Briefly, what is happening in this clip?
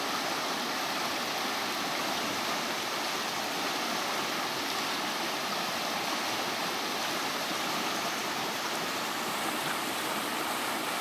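Shallow river rushing over small rapids.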